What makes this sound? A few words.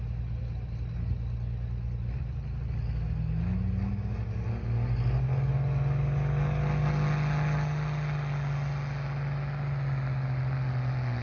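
tractor engine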